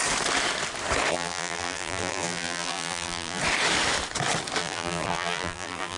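Clear plastic wrap and bubble wrap crinkling and crackling in irregular bursts as they are pulled off a foam-padded piece of equipment.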